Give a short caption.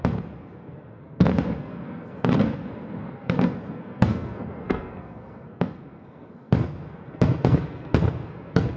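Daytime fireworks display.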